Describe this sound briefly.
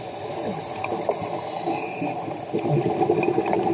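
Scuba diver breathing through a regulator underwater.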